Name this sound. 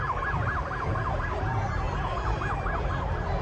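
police siren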